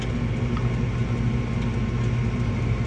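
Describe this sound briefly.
Gas furnace running with its burners lit: a steady hum from the furnace's motors and burner flame, with a few faint clicks.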